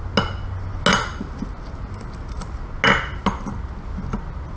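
Steel gears and bearing parts of a Formula Ford gearbox clinking as they are handled and set down. There are a few sharp metallic clinks, each with a short ring, the loudest about a second in and again about three seconds in.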